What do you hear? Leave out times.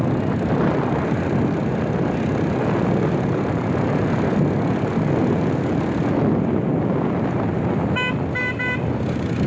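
Vehicle horns.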